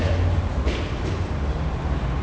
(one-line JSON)
{"title": "berlin, bürknerstraße: in front of radio aporee - night soccer in the street", "date": "2010-05-24 02:00:00", "description": "some youngsters playing soccer at night in front of my window. they try to hit something in the tree by kicking the ball.", "latitude": "52.49", "longitude": "13.42", "altitude": "45", "timezone": "Europe/Berlin"}